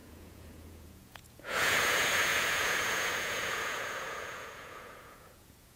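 A person's long breath out, starting abruptly about one and a half seconds in and tapering off over about four seconds.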